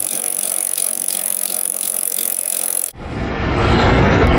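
A steady high hiss with evenly spaced ticks, then, after a sudden cut about three seconds in, louder wind buffeting the microphone, with one sharp click near the end.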